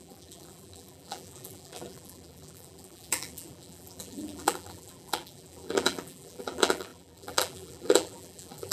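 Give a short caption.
Close-miked crunching and chewing of dry white chips and crumbly powder.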